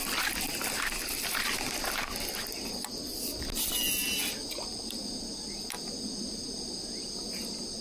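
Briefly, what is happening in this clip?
Outdoor ambience with insects chirping.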